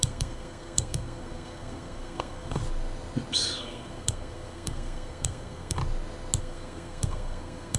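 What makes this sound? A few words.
computer mouse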